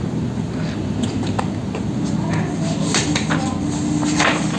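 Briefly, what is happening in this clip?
Paper pages of a paperback book handled as it is read.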